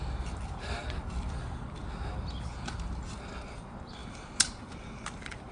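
Outdoor background sound: a steady low rumble with faint distant voices, and a single sharp click a little before the end.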